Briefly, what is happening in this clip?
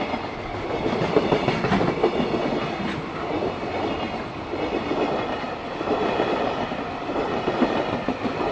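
Long freight container train rolling past at close range: a steady rumble of Koki container wagons with clickety-clack of wheels over rail joints and occasional sharper clanks.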